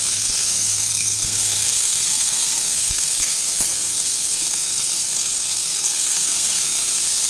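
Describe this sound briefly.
Diced potatoes, washed and salted beforehand, sizzling loudly in hot oil in a kadai as they go into the pan.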